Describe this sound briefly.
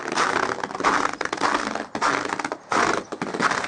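Boots crunching through fresh snow, one step after another at a steady walking pace.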